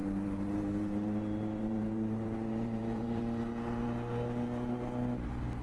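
Kawasaki Z900's 948 cc inline-four engine pulling under throttle, its note rising steadily as the bike accelerates through a gear, then dropping about five seconds in.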